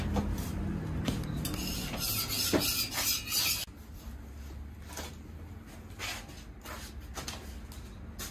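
Metal spatula scraping across a flat iron griddle as small pancakes are lifted off it. The scraping is loudest from about one and a half to three and a half seconds in and stops abruptly, followed by scattered short taps of metal on the plate.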